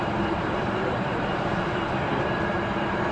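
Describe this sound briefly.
Model freight train rolling along the layout track, a steady rumble of small wheels on rails.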